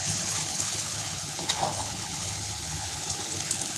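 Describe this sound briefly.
Gram-flour (besan) pakora batter frying in hot oil in a kadhai: a faint, steady sizzle with scattered small crackles.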